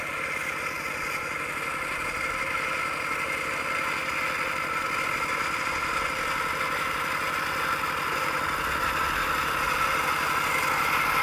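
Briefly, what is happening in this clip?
Single-cylinder diesel engine of a Kubota RT120 two-wheel walking tractor running steadily under load as it pulls through paddy mud on cage wheels. It fades as the tractor moves off.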